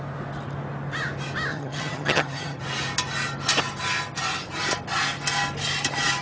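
Camel being hand-milked: jets of milk squirting into a pail in a regular rhythm, about three a second, over a steady low hum.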